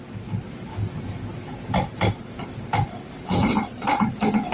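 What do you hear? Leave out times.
Phillips screwdriver driving the mounting screws of a thermostat into a wall electrical box.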